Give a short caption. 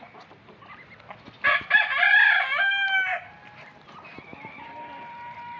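Roosters crowing.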